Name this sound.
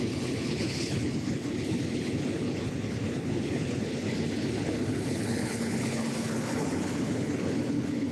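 steam locomotive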